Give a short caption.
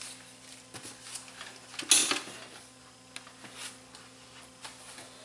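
Scattered metal clinks, clicks and knocks of hands working on parts and screws inside a cassette deck's open sheet-metal chassis, with a few louder knocks spread through, over a low steady hum.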